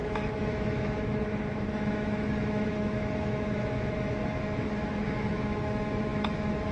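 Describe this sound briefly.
Steady hum of the Jewel of the Seas cruise ship's machinery as the ship passes close by: a constant mix of noise and several held tones at fixed pitches, with two faint clicks.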